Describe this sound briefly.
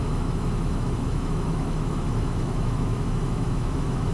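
Steady low rush of cockpit noise in a Cessna Citation CJ4 jet in flight: airflow over the fuselage and the hum of its turbofan engines, unchanging throughout.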